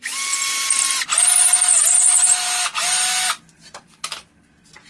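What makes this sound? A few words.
drill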